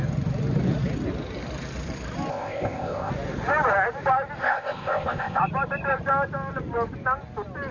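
A motorbike engine running at low speed, a steady low rumble, then a person's voice speaking from about three and a half seconds in.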